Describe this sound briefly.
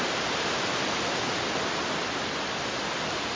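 A steady, even rushing hiss with no breaks or swells.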